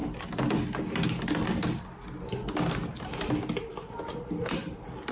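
Soft, irregular clicks and light plastic crackles from water-filled PET bottles being handled while a rubber band is wrapped around them to hold them together.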